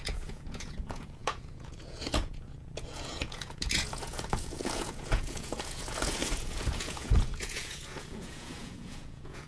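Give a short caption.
Plastic wrapping of a trading card box and its packs crinkling and tearing as they are opened, in irregular bursts. A few sharp knocks come between them.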